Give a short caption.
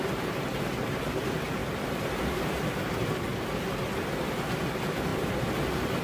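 Steady rain falling, an even hiss that holds constant throughout.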